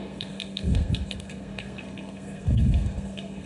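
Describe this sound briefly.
Small metal mesh strainer being tapped to sift paprika powder onto the tzatziki.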